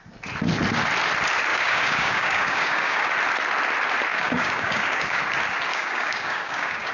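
An audience applauding in a hall. The clapping starts about half a second in and slowly dies down.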